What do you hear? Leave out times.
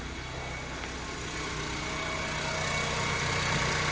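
2007 Honda Civic's four-cylinder engine idling steadily, growing gradually louder, with the AC compressor not engaged because its control connector is unplugged.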